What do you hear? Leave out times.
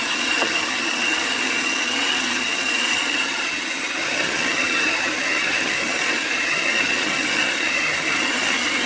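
Electric hand mixer running steadily with a high whine, its beaters churning creamed butter-and-sugar cookie dough as eggs are beaten in one at a time.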